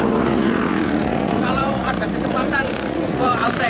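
A motorcycle engine running at a steady low speed, its pitch easing down slightly and fading over the first two seconds, under people's voices.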